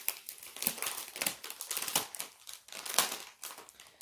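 Cross-stitch kit packaging crinkling as it is handled, in a run of irregular crackles with the loudest a little after three seconds in.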